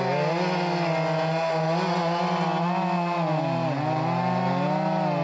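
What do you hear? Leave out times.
Two gas chainsaws running under load as they cut through a felled conifer log. The engine pitch wavers up and down as the chains bite into the wood.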